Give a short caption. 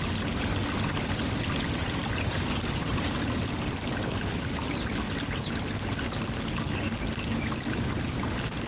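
A steady rushing hiss like running water, with faint short high chirps scattered through it.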